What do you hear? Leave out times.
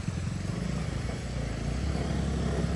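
Motorcycle engines running at low speed over a rough muddy, rocky track.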